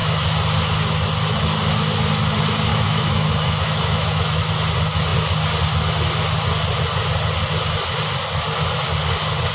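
A steady low mechanical hum with an even hiss over it, unchanging throughout.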